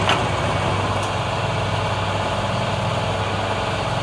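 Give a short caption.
Wood lathe running with a steady motor hum while a hand chisel cuts the spinning palm-wood blank, giving a hissing scrape in three spells, the last the longest.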